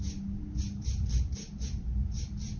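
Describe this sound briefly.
A small hand brush scrubbing a freshly cast aluminium skull pendant, cleaning up the casting.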